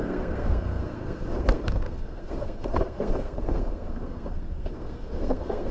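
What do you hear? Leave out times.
Motorcycle engine running as it is ridden along a rough track, with scattered knocks and rattles from the bumps.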